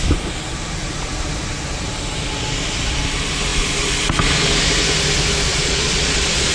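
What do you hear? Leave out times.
DeVlieg Micropoint precision tool grinder running under power.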